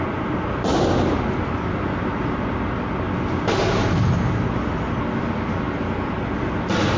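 Heavy punching bag struck three times, about three seconds apart; each hit is a sharp thud that dies away with a short echo off the room's walls.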